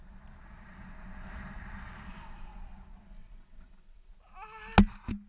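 Wind rushing over a handheld action camera's microphone as the rope swings, rising and falling over a couple of seconds. About four and a half seconds in, a woman's short vocal sound, then two sharp, very loud knocks on the camera half a second apart.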